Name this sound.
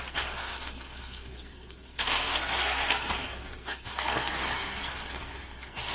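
caramel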